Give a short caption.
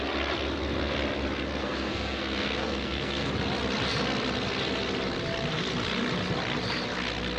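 Piston engines of Stampe SV-4C biplanes, rated at 140 horsepower, droning steadily as the aircraft fly their display.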